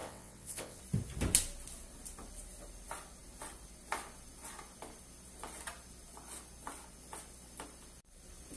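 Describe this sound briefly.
A few loud knocks and clatters, like kitchen cupboard doors or drawers being shut.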